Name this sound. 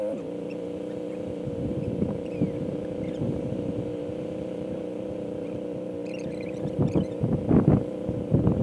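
motorcycle engine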